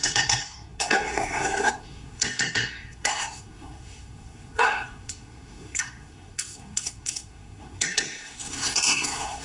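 Metal spoon and wire whisk clinking against a pot and a small bowl: a quick run of clinks with short metallic ringing, then scattered single taps, and a few more clinks near the end.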